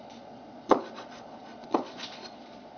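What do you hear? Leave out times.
Kitchen knife cutting cooked shrimp on a plastic cutting board: irregular sharp taps of the blade striking the board, about a dozen.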